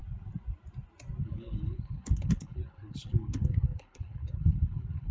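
Computer keyboard being typed on, keystrokes clacking in short irregular runs with brief pauses, each stroke with a dull thud.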